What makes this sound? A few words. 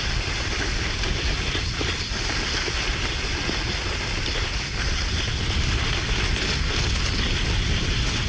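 wind noise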